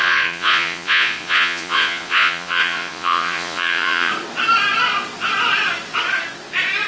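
An animal calling over and over in quick succession, two or three sharp calls a second without a break.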